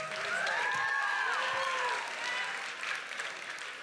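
Audience applauding, with a few voices calling out over it; the clapping swells about a second in and then dies away.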